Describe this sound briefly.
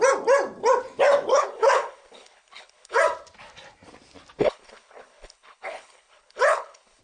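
Collies barking in short, sharp barks.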